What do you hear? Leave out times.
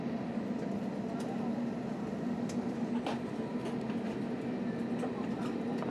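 Steady engine drone and rattling heard from inside a vehicle rolling across an airport apron, with scattered clicks and knocks.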